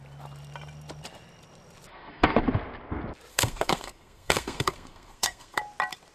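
Axe splitting firewood on a wooden chopping block: a series of sharp chopping strikes, the loudest about two and a half seconds in, the rest coming every half second to a second.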